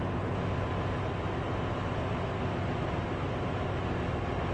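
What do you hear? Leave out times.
Steady, loud drone of a ship's engine room, with several constant hums and no change throughout. It comes from the running auxiliary machinery, as the main diesel engine stands stopped with its crankcase doors open for inspection.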